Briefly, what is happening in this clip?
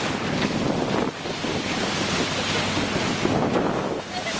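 Bow wave rushing and splashing as a motorboat's hull cuts through the sea, over a steady low engine hum, with wind buffeting the microphone.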